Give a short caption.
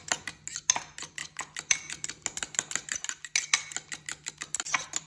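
Metal fork whisking a thick mayonnaise-and-ketchup sauce in a white bowl.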